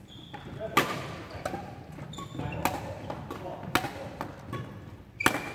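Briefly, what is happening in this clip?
Badminton rackets hitting shuttlecocks, sharp cracks at irregular intervals, with thuds of footwork on a wooden floor, in a large sports hall, over background voices.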